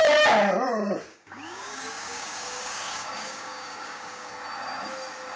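A husky-type dog gives one loud, wavering howl-like call of about a second. Then the vacuum cleaner is switched on, its motor whining up to speed and running steadily through the hose.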